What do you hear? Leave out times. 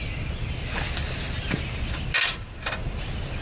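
A screwdriver working the screws of a 1986 Ford F-150's headlight trim ring loose: irregular small clicks, scrapes and rubs of metal on metal, with a few sharper clicks scattered through.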